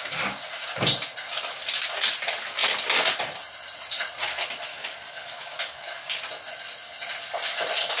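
Cottage-cheese pancakes (syrniki) frying in oil in a pan, a steady sizzle with scattered crackles and pops. A soft knock about half a second in.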